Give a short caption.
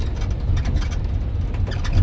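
Low, steady rumble of a bus's engine and road noise from inside the upper deck of a moving double-decker bus. Occasional knocks and bumps come through the body.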